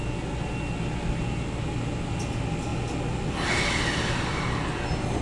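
Keisei commuter train standing at the platform with a steady low hum; about three and a half seconds in, a sudden hiss of air with a tone falling in pitch, as its brakes release for departure.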